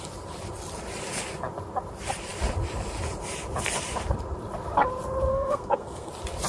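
Chickens clucking faintly, with one drawn-out call lasting about a second, a little past the middle.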